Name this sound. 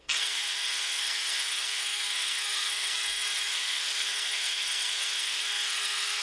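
cordless drill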